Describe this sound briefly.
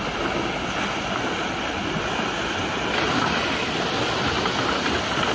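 Fast, swollen floodwater rushing and churning down a walled concrete channel, a steady rushing noise.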